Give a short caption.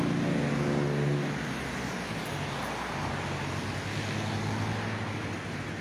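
Street traffic going past: a steady rush of road noise.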